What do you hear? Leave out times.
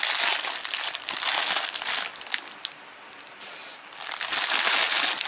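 Clear plastic bags crinkling as hands squeeze and open them.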